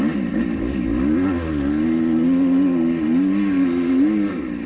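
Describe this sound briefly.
A 2021 Kawasaki KX250X four-stroke single-cylinder dirt bike engine under hard riding, its pitch rising and falling again and again with the throttle.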